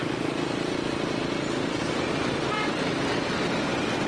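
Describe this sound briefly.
Heavy road traffic: diesel container lorries and motorbikes passing close by with engines running, and short horn toots.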